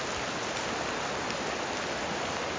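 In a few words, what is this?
rain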